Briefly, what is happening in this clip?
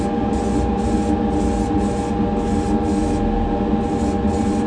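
Aerosol spray can hissing out paint in short repeated bursts, with a few longer pauses, over the steady hum of a spray booth's extractor fan.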